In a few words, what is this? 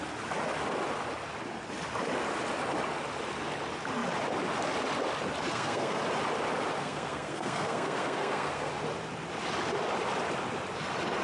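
waves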